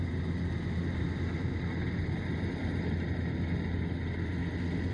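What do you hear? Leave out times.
Kubota DC-105X combine harvester cutting rice, its engine and machinery running with a loud, steady drone.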